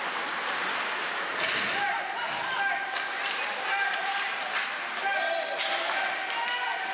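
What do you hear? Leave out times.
Ice hockey game in play: many overlapping voices of spectators and players calling out, with sharp clacks of sticks and puck and several slams against the boards.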